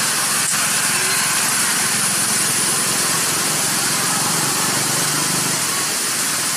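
Steady low hum of a distant engine under a faint hiss, with one sharp click about half a second in.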